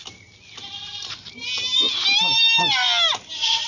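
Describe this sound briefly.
Ganjam goats bleating: about four high, quavering bleats.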